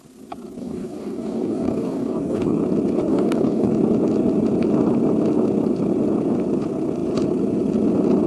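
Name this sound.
road noise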